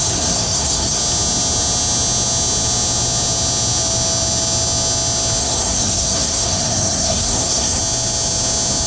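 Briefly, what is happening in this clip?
Steady electrical hum from a high-voltage outdoor light, unchanging throughout, with a high buzzing edge above it.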